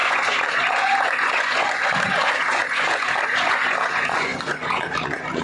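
Audience applauding, with many hands clapping, thinning slightly near the end.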